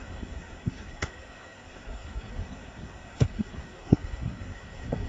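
A few sparse, faint clicks of a computer mouse and keyboard keys over a low room hum.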